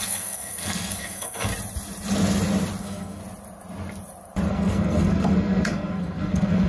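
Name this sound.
hot oil sizzling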